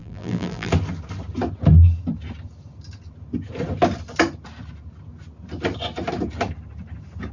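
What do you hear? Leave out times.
Handling noises from tidying a bedroom.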